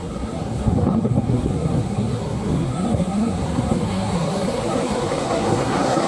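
Heritage passenger carriages of a steam-hauled train rolling slowly past at close range, wheels rumbling on the rails, with occasional clanks about half a second in and near the end.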